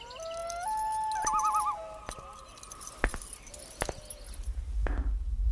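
A few whistled bird calls: short rising notes, then held notes and a quick warble. Then come several sharp clicks, and near the end a low rumble swells.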